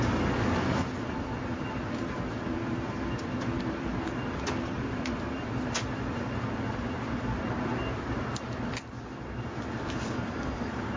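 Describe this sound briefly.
A steady low hum with a scattering of sharp little clicks, the clicks from a seam ripper cutting through collar stitches.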